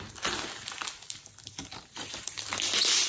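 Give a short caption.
Thick slime squelching and crackling under kneading hands, with a dense run of sticky pops as it is pressed, squeezed and pulled.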